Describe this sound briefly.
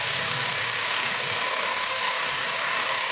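Honda Mobilio's 1.5-litre four-cylinder i-VTEC engine idling steadily with the bonnet open.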